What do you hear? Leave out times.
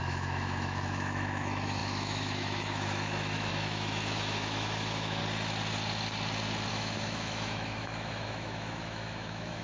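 Farm tractor's diesel engine running steadily while pulling a harrow through tilled soil.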